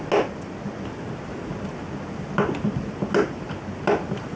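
Five short, sharp clicks at uneven spacing, from a flathead screwdriver working a stripped Torx screw that has had a slot cut into it.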